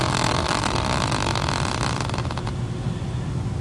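Tabletop prize wheel of team logos spinning and coasting to a stop: a rushing whir with fine rapid ticks that thin out and fade about two and a half seconds in.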